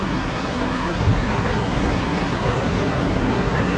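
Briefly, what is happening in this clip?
Small waves washing gently onto a sandy beach: a steady hiss of surf.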